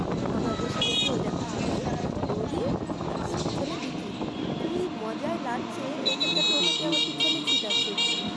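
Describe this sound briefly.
Road traffic with vehicle horns honking.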